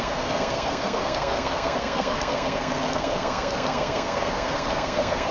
studenice, slovenia - at the concreet barrier, water through long haired moss